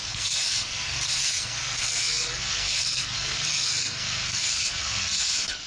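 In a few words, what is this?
metal filing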